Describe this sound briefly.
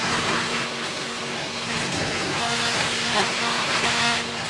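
Demolition derby cars' engines running and revving, overlapping one another, under a steady wash of crowd noise and background voices.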